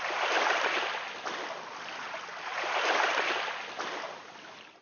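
Water rushing and splashing along the hull of a moving boat. It swells twice, about a second in and again near three seconds, then fades away near the end.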